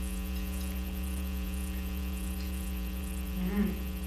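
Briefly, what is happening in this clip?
Steady electrical mains hum with many overtones, a constant buzz.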